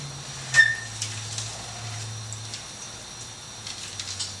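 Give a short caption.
Homemade angle-iron sheet metal brake being heaved on by hand to bend a long sheet of 5052 aluminum into channel: scattered knocks and clanks of steel and sheet metal.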